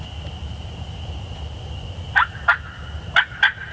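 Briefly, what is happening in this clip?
Diaphragm mouth call blown by a turkey hunter, imitating a hen turkey's yelps to draw a gobble from roosted toms.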